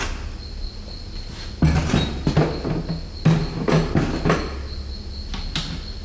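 Hollow knocks and clatter of a white 5-gallon plastic bucket being handled and set down on a concrete floor, a few separate knocks, over a faint steady hum and a thin high whine.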